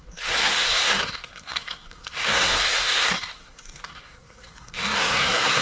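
IMOUMLIVE 6-inch brushless cordless mini chainsaw, mounted on its pole, run in three short bursts of about a second each with pauses between, its chain sawing at an overhead tree limb.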